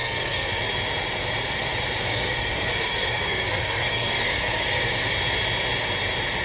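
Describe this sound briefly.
Parked Boeing 737-800 jet airliner running steadily at the gate: a constant rumble and hiss with a thin, steady high tone.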